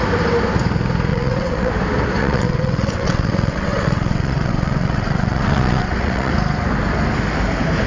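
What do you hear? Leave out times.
A go-kart's small engine, heard from on board at close range and running continuously.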